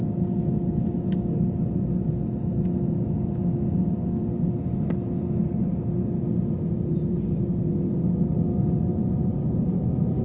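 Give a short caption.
Jet airliner cabin noise while taxiing: a steady rumble from the engines at low thrust.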